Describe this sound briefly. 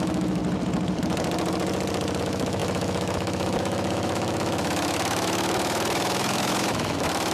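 Harley-Davidson Shovelhead V-twin engine of a chopper running on the road at a steady cruising speed, heard from the rider's seat.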